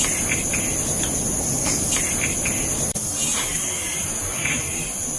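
Crickets shrilling steadily in a continuous high chorus, with a few faint short chirps scattered through.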